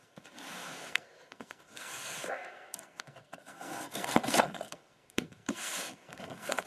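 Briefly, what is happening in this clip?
Cardboard shipping box being opened by hand.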